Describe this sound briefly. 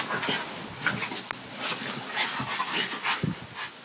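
Two dogs play-fighting.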